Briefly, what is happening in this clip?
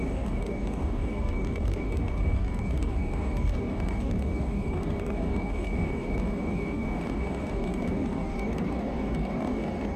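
Aircraft engine and cabin noise heard from on board, a loud, steady drone with a constant high whine.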